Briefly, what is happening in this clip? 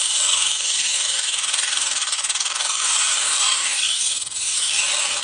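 Steel knife blade held against a pedal-driven grinding wheel on a bicycle: a harsh hissing scrape of metal on stone.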